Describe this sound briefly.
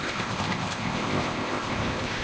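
Lionel O gauge model train running on three-rail track: a steady electric-motor whir and wheel noise.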